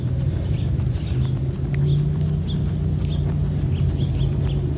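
Guinea pig grazing on lawn grass: faint scattered clicks of tearing and chewing. Short high chirps come every half second or so over a low steady hum.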